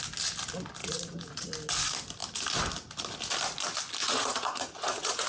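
Foil wrapper of a Pokémon booster pack crinkling and crackling in the hands as it is opened, a dense run of short crackles with a sharper crack about two seconds in.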